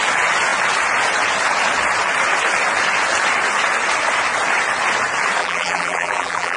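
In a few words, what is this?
audience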